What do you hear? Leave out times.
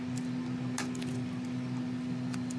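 Sharp light clicks of small tools and phone parts being handled on a hard work surface.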